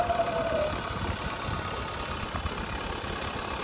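JCB 3DX backhoe loader's four-cylinder diesel engine running steadily with a low, uneven rumble. A brief whine sits over it in about the first second.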